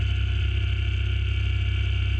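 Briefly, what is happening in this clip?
Suzuki Intruder C800's V-twin engine running steadily under way on the road, its pitch sliding up and down as the speed changes.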